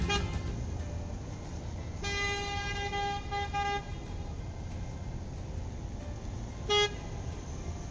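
Road traffic noise with a car horn: one held honk of about a second and a half, starting about two and a half seconds in and broken briefly near its end, then a short toot about seven seconds in.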